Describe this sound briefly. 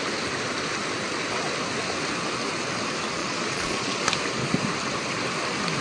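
Stream water rushing steadily over stones.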